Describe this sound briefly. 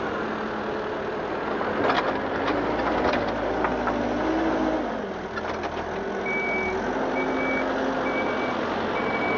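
Hidromek 102B backhoe loader's diesel engine running and revving as it works.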